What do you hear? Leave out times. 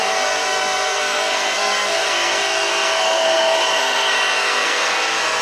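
Electric hydraulic pump motor of a Hyster E3.00XM electric forklift whining steadily as the mast lifts the forks to full height.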